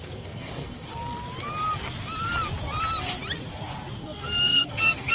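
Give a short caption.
Infant macaque crying: faint high-pitched calls.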